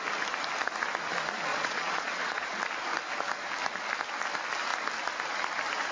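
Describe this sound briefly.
A large audience and the performers on stage applauding together: dense, steady clapping from many hands at once.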